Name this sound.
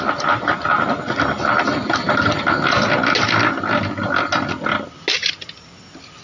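honey extractor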